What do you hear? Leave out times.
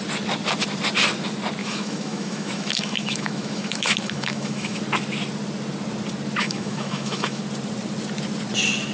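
Boston Terrier puppy moving about on a fleece blanket: scattered small clicks and rustles over a steady low hum.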